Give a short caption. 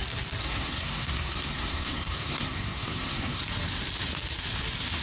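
Two thick steaks sizzling in a black steel frying pan over a wood fire: a steady hiss of frying fat dotted with fine crackles.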